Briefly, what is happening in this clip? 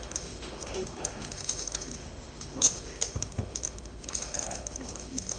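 Poker chips clicking and rattling as players riffle and handle their stacks at the table.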